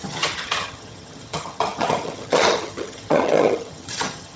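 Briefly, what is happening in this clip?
Kitchen handling noise.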